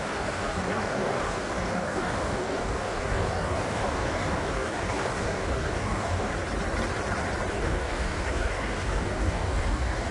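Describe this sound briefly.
Whitewater rapids on a shallow river rushing in a steady hiss of water.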